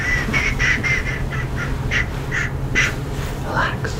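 Close-miked ASMR shushing: a long breathy "shhh" that breaks up about half a second in into a string of about ten short "sh" sounds, spaced further apart as they go.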